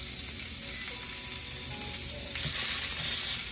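Seasoned lamb chops sizzling in a hot ridged grill pan. A little under two and a half seconds in, a second chop is laid down and the sizzle gets suddenly louder and brighter.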